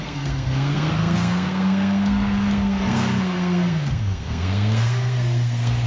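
Competition winch truck's engine revving hard as it climbs a steep, muddy hill. The revs hold high, drop away sharply about four seconds in, then pick up again at a lower, steady pitch.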